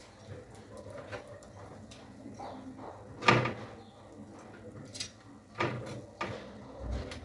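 Metal tongs clinking and scraping on a foil-lined baking tray as roasting chicken pieces are turned over, a handful of scattered clicks and knocks, the loudest about a third of the way in.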